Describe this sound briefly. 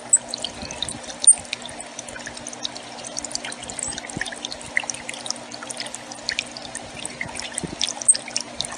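Water trickling over rocks into a shallow pebble bird pond, with small splashes from tufted titmice bathing, over a steady low hum.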